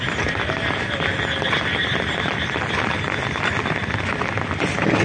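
Light rain falling steadily, a soft patter with many scattered drop ticks, mixed with footsteps on a wet gravel and brick path.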